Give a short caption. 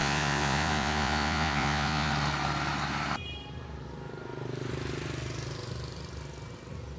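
A motor vehicle's engine running steadily with a low hum.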